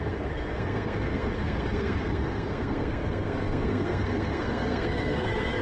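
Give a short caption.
Class 379 Electrostar electric multiple unit pulling away and accelerating past, its traction motors whining in a rising pitch over the running noise of wheels on rail, with a steady high whine above.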